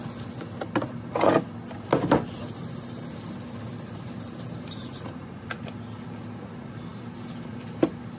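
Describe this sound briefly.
Plastic lens of a Code 3 XS8000 lightbar being handled and sanded on a wooden workbench: a few sharp knocks and clacks.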